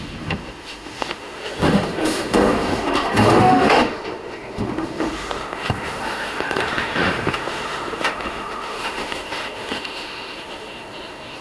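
A few knocks and a clatter on the ice machine's metal cabinet one and a half to three and a half seconds in, the loudest about three and a half seconds in: its bin door or panels being handled. After that only a low, steady background remains.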